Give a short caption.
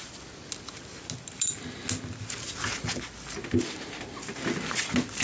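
Light metallic clicks and clinks of hand wrenches being picked up and set on the head bolts of a refrigerator compressor.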